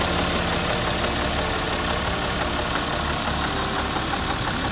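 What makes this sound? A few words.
truck engine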